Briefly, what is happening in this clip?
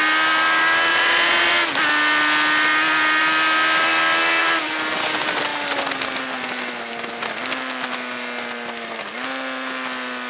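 Motorcycle engine at full throttle on a race track, heard from a camera mounted on the bike.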